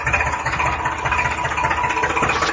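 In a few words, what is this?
tractor engine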